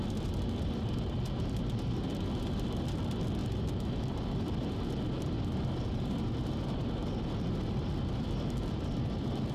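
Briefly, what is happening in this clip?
Steady road noise of a car driving on a wet highway, heard from inside the cabin: tyres on wet pavement and engine, with no sudden events.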